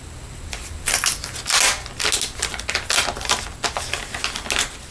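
Crinkling of a plastic anti-static bag as it is handled and opened to take out an Arduino Mega board: irregular crackly rustles starting about a second in, loudest near two seconds.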